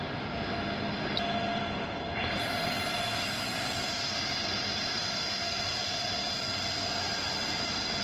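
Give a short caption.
Jumbo-roll paper log saw running.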